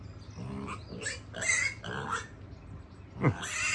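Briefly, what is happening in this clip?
Black piglet grunting: quick runs of short grunts in three bursts, with pauses between.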